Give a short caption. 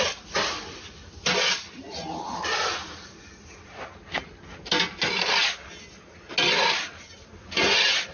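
Metal hoe blade scraping and turning granular urea and DAP fertilizer on a concrete floor, in repeated irregular strokes with a gritty rattle of granules.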